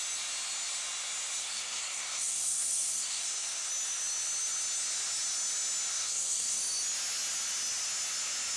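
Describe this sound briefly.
A homemade automatic bandsaw blade sharpener runs, its grinding wheel giving a loud steady hiss with a thin high whine.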